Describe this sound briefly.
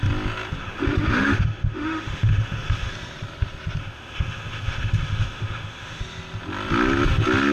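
Mini quad's small engine revving up and down in bursts as it is ridden over a rough dirt trail.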